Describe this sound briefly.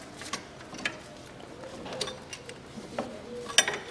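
A wrench working on an alternator mounting bolt: scattered metallic clicks, likely from a ratchet.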